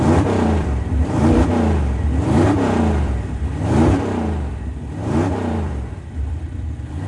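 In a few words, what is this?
engine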